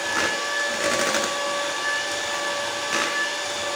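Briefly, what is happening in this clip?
Philips electric hand mixer running steadily, its beaters whirring through a bowl of creamed butter, sugar and eggs.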